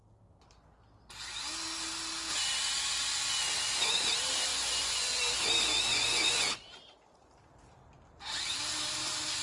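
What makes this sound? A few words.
pole saw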